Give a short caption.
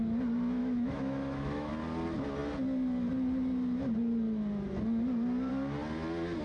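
Suzuki K6-generation 1000 cc inline-four motorcycle engine in a Fiat 500 slalom car, heard from inside the cockpit, revving high and dropping back over and over as the car is driven hard through the gates.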